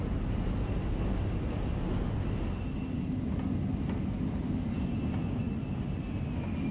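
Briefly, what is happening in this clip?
Shinkansen bullet train running, a steady rumble with a faint high whine over it.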